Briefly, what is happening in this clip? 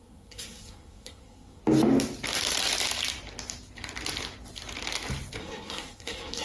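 Plastic zip-lock bag crinkling and rustling in bursts as gloved hands open it, pour into it and squeeze it shut, with small knocks from a glass bottle and its cap.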